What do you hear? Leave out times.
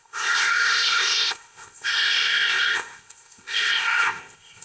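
A duiker crying in distress as African wild dogs drag it from the water.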